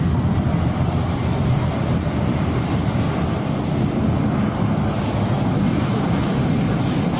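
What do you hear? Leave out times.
Airbus A321 jet engines at takeoff power during the takeoff roll: a loud, steady, full-range rumble and hiss.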